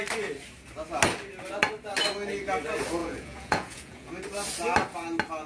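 Butcher's cleaver chopping goat meat on a wooden log chopping block: about eight sharp, irregularly spaced strikes, with people talking in the background.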